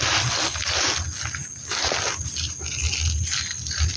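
A wooden stake being worked down into soil through plastic mulch: irregular scraping, rustling and crunching noises.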